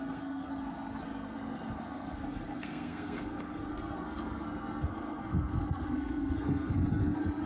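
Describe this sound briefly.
Small electric feed extruder (pellet machine) running.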